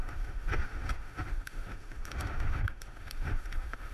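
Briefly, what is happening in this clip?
Skis running downhill over snow, a steady scraping hiss, with rumbling wind buffeting on an action camera's microphone and frequent sharp clicks and knocks throughout.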